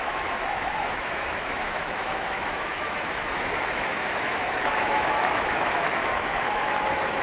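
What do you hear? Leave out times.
Large concert-hall audience applauding steadily in a standing ovation: dense, even clapping throughout.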